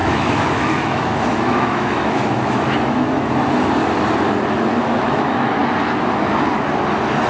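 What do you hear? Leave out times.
Several BriscaF1 stock cars' V8 engines running together as the pack laps the track. The engine pitch rises and falls from car to car, over a continuous mass of engine noise.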